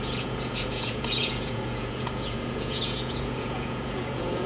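Two young roosters pecking feed from a steel bowl: clusters of short, sharp pecking clicks and scrapes about a second in and again around three seconds, over a steady low hum.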